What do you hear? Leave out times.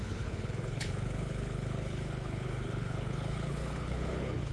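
Motorcycle engine running through town streets, steady and low.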